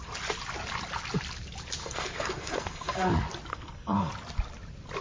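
Shallow creek water trickling and splashing, with scattered small clicks and splashes, as freshwater clams are picked by hand from the creek bed. Two short falling vocal sounds come about two and a half and three and a half seconds in.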